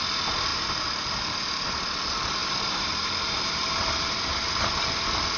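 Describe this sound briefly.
Lance Havana Classic 125 scooter riding in traffic: steady engine and wind noise picked up by a handlebar-mounted camera.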